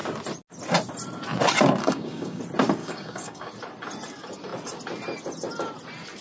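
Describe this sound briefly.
Light clicks and knocks of wooden frame pieces being handled.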